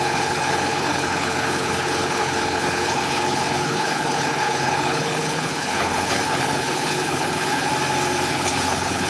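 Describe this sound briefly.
Diesel engine of a flight-line crane running steadily. Its pitch shifts slightly a few times as its speed changes while it lifts a load.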